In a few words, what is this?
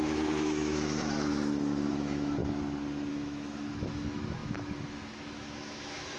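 motorcycle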